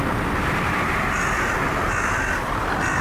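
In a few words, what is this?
bird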